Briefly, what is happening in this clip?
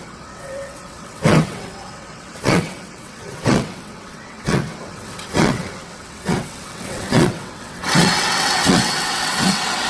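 Steam locomotive hissing steadily.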